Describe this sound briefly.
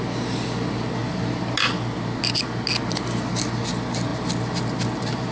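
Handling clicks of a screwdriver and lamp socket as a wire is fastened to the socket's terminal screw.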